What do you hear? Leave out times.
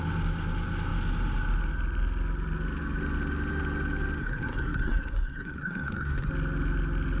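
Honda NT700V Deauville's V-twin engine running steadily under way.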